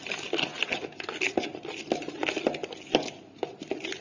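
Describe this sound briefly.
Metal spoon stirring a wet spice-and-sauce marinade in a plastic bowl.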